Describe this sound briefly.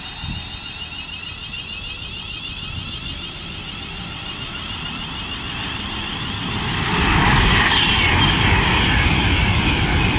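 Electric trains at a main-line station.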